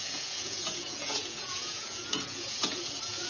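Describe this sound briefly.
Shredded boiled chicken sizzling in hot oil in a metal pan as a spatula stirs it. A steady frying hiss, broken by a few sharp clicks of the spatula against the pan.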